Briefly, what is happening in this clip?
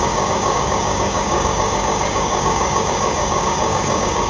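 Electric stand mixer running steadily, beating Swiss meringue buttercream as melted chocolate is added.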